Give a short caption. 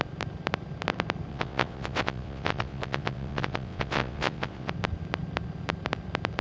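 Skyranger microlight's engine and propeller in cruise, a steady low drone heard from inside the cockpit. A rapid, irregular crackle of clicks runs over it throughout.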